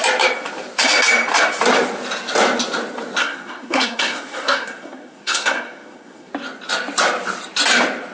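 Steel bolts and galvanized steel brackets clinking and knocking together as bolts are pushed through the bolt holes of a greenhouse shade post and its base bracket. The metallic clanks come in irregular clusters.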